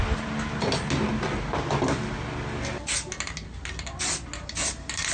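Small steel latch parts clicking and knocking as they are handled with long-nose pliers, then about four short hissing bursts from an aerosol spray-paint can in the second half.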